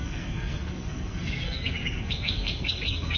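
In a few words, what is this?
bird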